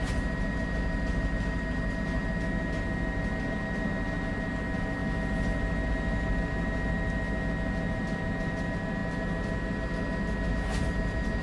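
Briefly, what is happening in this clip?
Helicopter noise heard from aboard the aircraft: a steady low rumble with a constant high whine, unchanging throughout.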